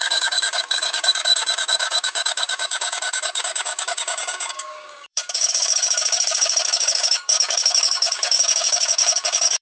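Hand hacksaw cutting eighth-inch A2 tool steel plate clamped in a bench vise, with steady back-and-forth strokes. The sawing breaks off briefly about five seconds in, resumes, and stops abruptly just before the end.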